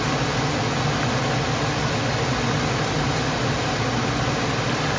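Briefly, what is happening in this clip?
Chicken frying in a sugar-browned stew sauce in a pan on high heat, a steady sizzle over a steady low hum.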